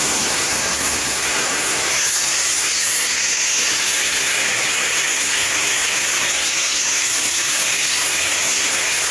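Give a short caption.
An engine running steadily, with a hiss over it; the sound changes abruptly a few times where clips are cut together.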